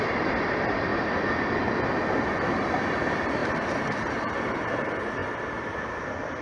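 Loaded tank cars of a Norfolk Southern mixed freight train rolling past: a steady rumble and clatter of steel wheels on rail with a thin high ringing tone through it, slowly fading as the train moves away.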